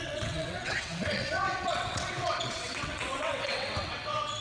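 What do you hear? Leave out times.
A basketball bouncing repeatedly on a hardwood gym court during play, mixed with the untranscribed voices of players and spectators in the gym.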